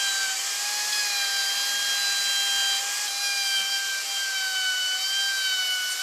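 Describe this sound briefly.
Electric plunge router running at full speed while its bit cuts along the edge of a wooden board.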